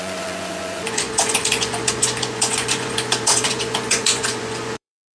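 Computer keyboard typing: a quick, irregular run of keystrokes over a faint steady hum, cutting off abruptly to dead silence near the end.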